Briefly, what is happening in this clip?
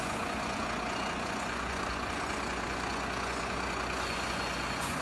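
Iveco Stralis 260S refuse truck's 7.8-litre six-cylinder diesel running with a steady drone as the truck creeps forward.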